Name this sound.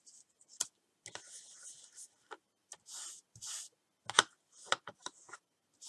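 paper rubbing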